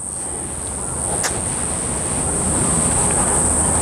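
A golf iron brushing the turf in a half practice swing: one short, sharp strike about one and a half seconds in. A steady high insect drone runs throughout, under a low noise that grows steadily louder.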